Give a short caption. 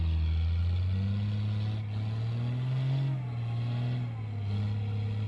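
A loaded dump truck's diesel engine revs hard in about six long bursts, its pitch rising and falling, and drops back between them. The wheels are bogged in deep mud and the truck is struggling to pull itself out.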